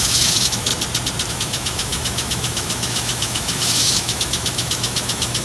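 Impact sprinkler ticking rapidly and evenly as its arm drives the jet around, with a brief louder hiss of spray twice.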